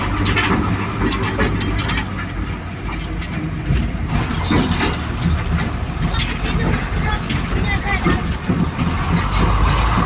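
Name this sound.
truck engine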